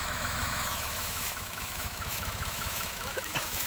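Tractor diesel engine running steadily at low revs, hitched to a trolley heavily loaded with sugarcane. A single sharp click about three and a half seconds in.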